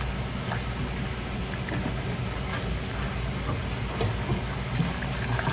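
Silicone whisk stirring a thin soy sauce and garlic mixture in a small metal saucepan, with scattered light ticks and patter as the sauce heats toward a boil.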